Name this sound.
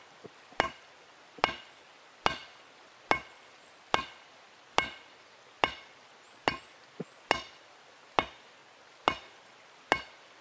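stone hammer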